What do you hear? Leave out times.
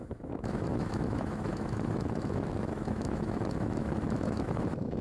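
Onboard sound of a boxer-twin adventure motorcycle being ridden: the engine runs steadily under a rush of wind and road noise.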